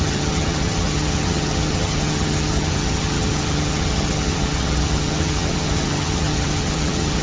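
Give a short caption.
Steady electrical mains hum with a stack of constant tones over a hiss, unchanging throughout.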